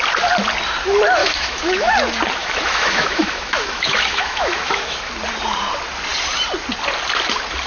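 Shallow river water sloshing and splashing around a person wading, with scattered short rising-and-falling calls over it.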